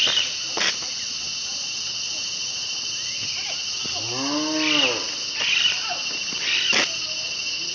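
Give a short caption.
Steady high chirring of crickets.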